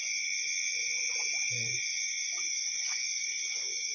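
Steady, high-pitched chorus of night insects, continuous throughout, with a few faint clicks and knocks of handling.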